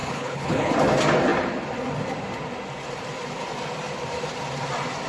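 Log debarker running steadily with a low machine hum while a log is fed through it and its bark is stripped off. The noise grows louder and rougher for about a second, starting about half a second in.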